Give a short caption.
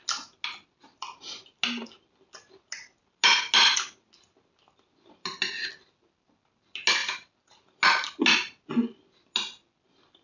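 Eating sounds: chewing, and a metal spoon scraping and clinking against a glass dish, in separate short strokes with quiet gaps between them.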